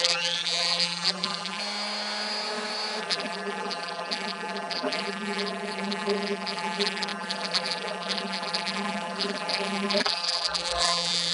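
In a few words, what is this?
sander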